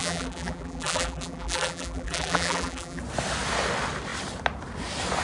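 Crumbly blue slime being squeezed and pulled apart by hand, giving a series of crunchy, crackling swells, one longer stretch in the middle, with a few sharp crackles.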